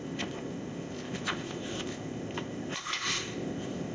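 Plastic child's tray clicking into its side mounts on a stroller frame: a few light plastic clicks and knocks as it is positioned, then two sharp clicks close together about three seconds in as the tray latches on both sides.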